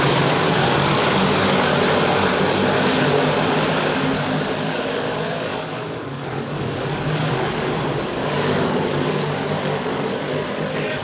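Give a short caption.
A pack of 358 Modified dirt-track race cars running hard, their small-block V8 engines blending into one loud, dense sound.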